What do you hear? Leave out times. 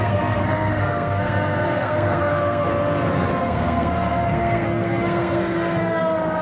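Outboard engines of 850cc-class race boats running at high revs. Several engine notes overlap and their pitch drifts up and down as the boats run the course.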